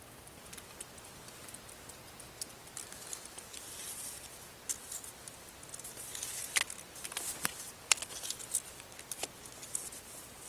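Light rustling and crackling of dry leaf litter and twigs as a person moves and kneels on the forest floor, with scattered sharp clicks that come more often in the second half.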